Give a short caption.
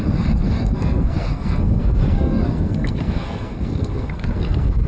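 Wind noise on the microphone, with a small multiplier fishing reel being wound in by hand, its gears giving a faint, fast ticking.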